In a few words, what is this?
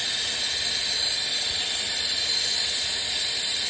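hiss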